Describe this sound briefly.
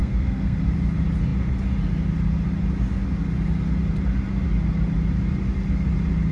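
Steady drone of a Boeing 737-800's CFM56-7B jet engines and airflow heard inside the cabin, a deep rumble with a constant low hum and no rise or fall in pitch.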